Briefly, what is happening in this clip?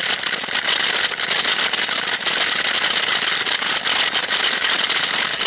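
Riding noise from a bicycle-mounted camera on a wet road.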